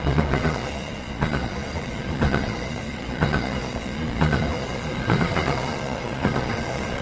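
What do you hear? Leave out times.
Freight train of container and box wagons rolling past at speed.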